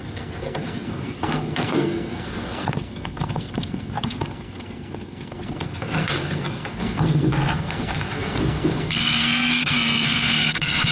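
Soft clicks and scrapes of a pencil and metal combination square marking out a wooden board. About nine seconds in, a hand-held power drill with a large bit starts and runs steadily, boring a bolt hole into the wood.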